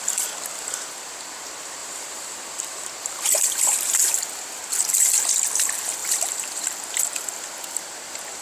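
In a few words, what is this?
water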